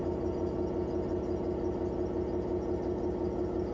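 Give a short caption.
Class 66 locomotive's EMD twelve-cylinder two-stroke diesel engine idling steadily, heard from inside the cab: a fast, even low pulse with a strong steady whine over it.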